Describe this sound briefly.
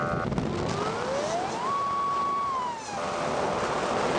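Police car siren.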